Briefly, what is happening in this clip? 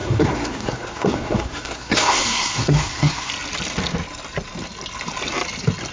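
Gasoline pouring from a plastic gas can's spout into an ATV's fuel tank.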